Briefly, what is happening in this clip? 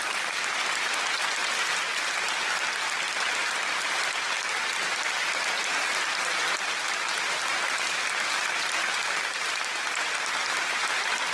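A large concert-hall audience giving a standing ovation: dense, steady applause from many hands clapping at once.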